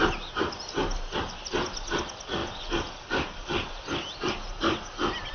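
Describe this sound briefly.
LNER B1 class 4-6-0 steam locomotive No. 61341 working a train slowly up a gradient.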